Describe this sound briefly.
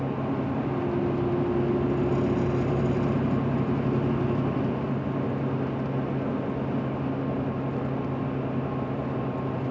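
Interior cabin noise of an MCI D4500CL coach cruising at highway speed: its Cummins ISM diesel engine runs with a steady drone under a constant rush of tyre and road noise.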